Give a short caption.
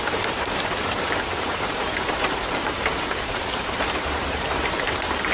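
Steady rain: an even hiss of falling rain with scattered sharp drop ticks, unchanging throughout.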